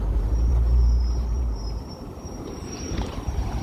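A small Chevrolet Type A school bus driving up close and pulling to a stop, its engine running with a low rumble that is loudest about a second in and then eases off. A thin, steady high whine runs over it for most of that time.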